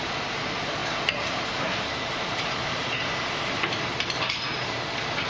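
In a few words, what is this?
forge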